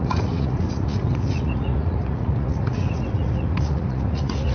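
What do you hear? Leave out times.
Tennis rally on a hard court.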